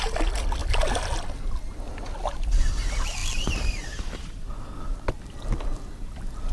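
Water splashing and lapping against a kayak hull, with wind rumbling on the microphone and a few sharp knocks.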